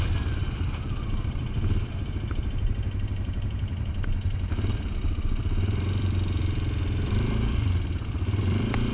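ATV (quad bike) engine running steadily as the machine rides along a dirt road, a continuous low rumble.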